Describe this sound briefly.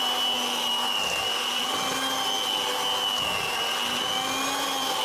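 Electric hand mixer running steadily, its beaters churning thick thawed milk cream (malai) in an aluminium pot.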